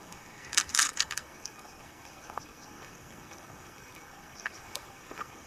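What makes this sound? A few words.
mussel shells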